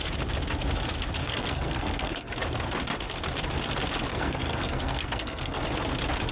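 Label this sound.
rain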